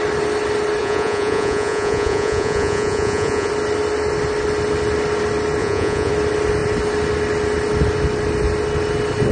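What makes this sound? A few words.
machine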